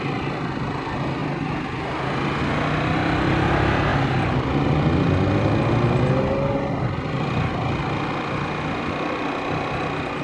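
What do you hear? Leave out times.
Street traffic with a motorcycle engine close by, its pitch rising and falling several times as it speeds up and changes gear, with cars passing.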